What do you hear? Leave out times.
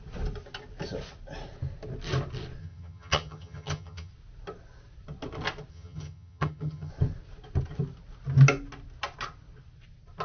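Clips being pushed onto the edges of a painted metal MGB heater box and the box being handled, giving irregular clicks, knocks and taps.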